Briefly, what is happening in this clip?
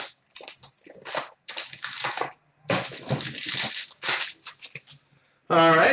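A sealed trading-card box being cut open, its plastic wrap torn off and the box and packaging opened by hand: irregular crinkling, tearing and scraping noises broken by short sharp clicks and knocks.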